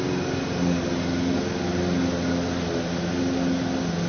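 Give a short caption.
Steady low hum and rumble.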